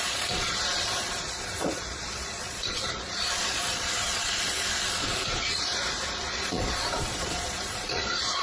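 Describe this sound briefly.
Broccoli sizzling in a hot wok while a metal spatula scrapes and scoops it out, with scattered clinks of metal on metal.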